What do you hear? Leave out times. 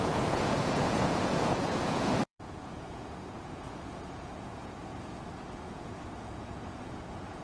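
Fast, turbulent floodwater rushing down a flash-flooding arroyo, a loud, steady wash of churning muddy water.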